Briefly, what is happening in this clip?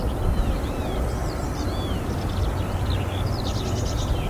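Wild birds chirping and calling over a steady low rumble.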